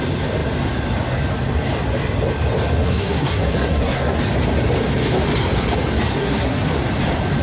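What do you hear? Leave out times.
CSX mixed freight train's cars rolling past close by: a steady heavy rumble from boxcars, autoracks and covered hoppers, with wheels clicking rapidly over the rail joints.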